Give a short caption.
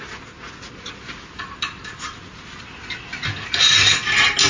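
An electric power tool running under load, with a steady high whine over a low rumble.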